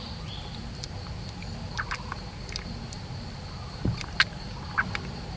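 Baby yellow-cheeked gibbon sucking and mouthing at a finger: a few soft mouth clicks and short squeaks, the sharpest about three-quarters of the way through, over a steady low hum.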